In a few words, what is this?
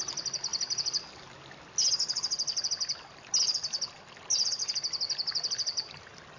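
shama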